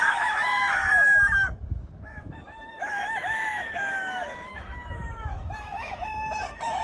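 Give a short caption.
Several gamefowl roosters crowing one after another and over each other, with clucking between the crows.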